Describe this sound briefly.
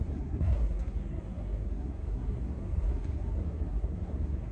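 Steady low rumble of a large vehicle's engine.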